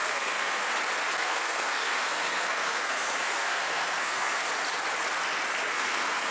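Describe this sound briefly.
Congregation applauding: a dense, steady round of clapping that holds unbroken throughout.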